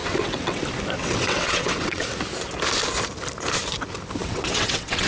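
Close-up eating sounds of several people chewing and smacking on saucy chicken and rice, with irregular short clicks of chopsticks and spoons.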